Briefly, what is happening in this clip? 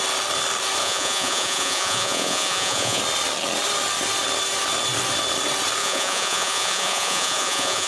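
Electric hand mixer running steadily, its beaters whipping cream cheese frosting in a bowl: a constant motor whine.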